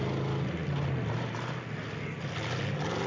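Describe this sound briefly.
Several full-size demolition derby cars' engines revving hard and running loud as the cars ram and push each other, with occasional knocks of car bodies hitting.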